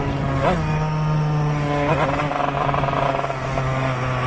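Yamaha DT two-stroke dirt bike engine, fitted with a new cylinder and an AC Dev expansion-chamber exhaust, running at steady high revs under way. The note jumps up briefly and drops back twice, about a second in and again about two seconds in.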